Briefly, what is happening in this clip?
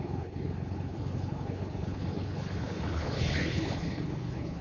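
Motorcycle engine running steadily on a city street.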